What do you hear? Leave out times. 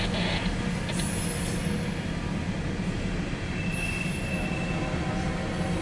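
Empty coal hopper cars of a CSX freight train rolling past: a steady rumble of wheels on rail.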